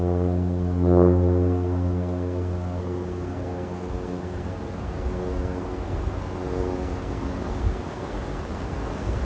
Soundscapes > Nature
Mildura - Plane Landing
Soundscape recording from outback Australia - Mildura. Plane in distance. wind, very quiet recording.
Mildura, wind